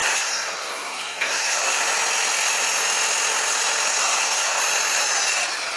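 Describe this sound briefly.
Electric hand cutter, a small handheld circular saw, running at full speed as it cuts along a marked line in an MDF board.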